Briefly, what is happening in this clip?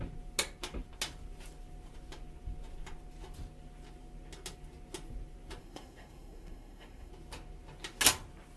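Scattered clicks and knocks of a screwdriver and hands working on a range's sheet-metal control panel.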